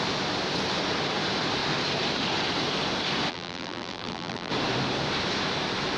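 Steady, dense machinery din of a bottling line's palletizer and conveyors running, with a few faint clicks.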